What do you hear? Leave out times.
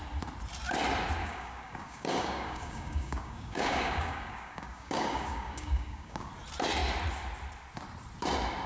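Tennis rally on an indoor court.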